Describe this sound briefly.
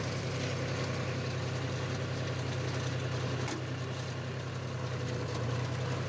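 Tractor engine running steadily while pulling a Redlands straw baler working through rice stubble, a loud, unchanging low engine note mixed with the baler's machinery noise.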